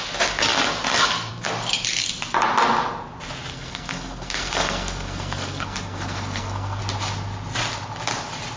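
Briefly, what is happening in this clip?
White wrapping crinkling and rustling as hands tear open the package and peel off the black tape around it, in a run of irregular crackles. A steady low hum runs underneath.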